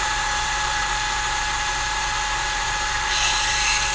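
Milling machine spindle running steadily with a fixed whine. About three seconds in, a number 32 drill bit cuts into a thin brass tag for about a second, adding a high hiss.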